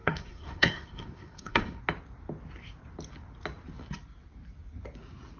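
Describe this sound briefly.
Wooden spoon and chopsticks scraping and tapping an empty ceramic plate to get the last of the sauce. The sound is a string of sharp clinks, each with a brief ringing tone from the plate.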